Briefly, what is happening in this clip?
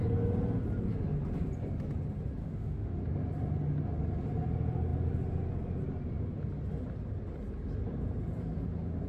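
Hino Blue Ribbon City Hybrid city bus heard from inside the cabin.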